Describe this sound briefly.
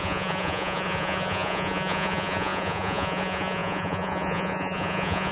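HMT 6522 tractor's diesel engine running hard and steady under heavy pulling load, its pitch holding level with no revving up or down.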